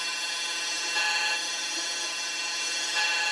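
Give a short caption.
AC TIG welding arc on aluminium.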